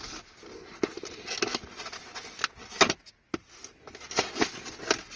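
Hands handling a cardboard camera box and paper manuals: irregular rustling and scraping with light taps, the sharpest about two and a half seconds in.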